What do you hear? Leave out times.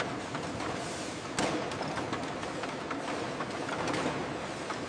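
Heavy factory machinery running with a dense mechanical din and repeated metallic clanks and thuds, as metal presses forming sheet steel.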